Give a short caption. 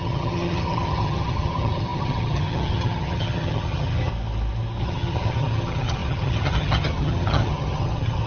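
Heavy diesel engine running steadily with a deep, even drone, broken by a few short knocks.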